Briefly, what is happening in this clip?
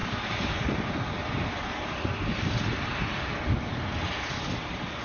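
Claas Jaguar 970 forage harvester's V8 engine running steadily under load while its Orbis 600 header and chopper cut sorghum and blow it into a trailer. It makes a dense, even mechanical drone.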